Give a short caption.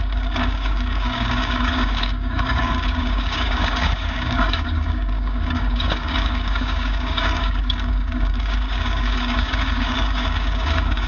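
Mitsubishi Lancer Evolution IX rally car's turbocharged four-cylinder engine running hard on a gravel stage, heard from inside the stripped cabin, mixed with tyre and gravel noise from the underbody. A steady din with small scattered ticks of stones.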